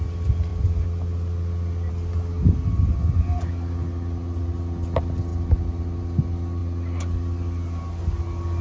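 Steady low mechanical hum, a motor or engine running, with a few short sharp clicks.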